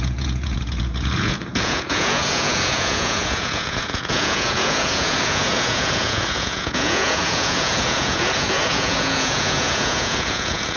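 Chevrolet Camaro SS's V8 idling, then revved hard about a second in and held at high revs with a few brief dips, settling back near the end.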